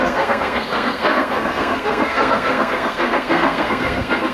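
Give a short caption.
Steam locomotive hauling coaches away, its rhythmic exhaust beats and wheel clatter fading.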